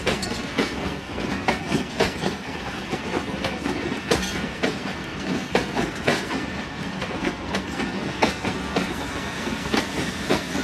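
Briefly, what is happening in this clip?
Pakistan Railways passenger coaches rolling past close by: a steady rumble with repeated clickety-clack of the wheels over rail joints.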